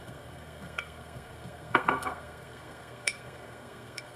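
A spoon stirring cornstarch and water in a small glass bowl, clinking against the glass a few times, loudest about two seconds in, over the steady low bubbling of the tofu sauce simmering in the pan.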